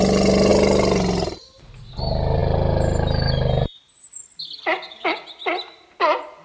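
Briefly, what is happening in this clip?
African elephants giving two long, loud roaring calls.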